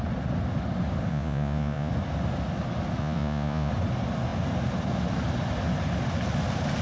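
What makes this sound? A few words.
combine harvester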